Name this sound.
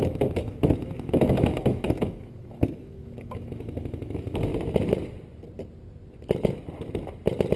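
paintball marker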